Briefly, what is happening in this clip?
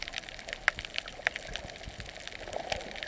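Underwater ambience heard through a submerged camera.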